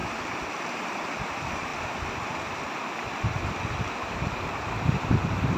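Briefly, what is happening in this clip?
Shallow, rocky mountain river rushing steadily over stones.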